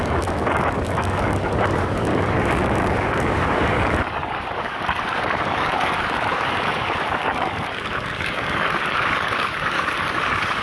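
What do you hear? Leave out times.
Motorcycle riding on the open road, its engine and wind noise on the microphone making a steady rush.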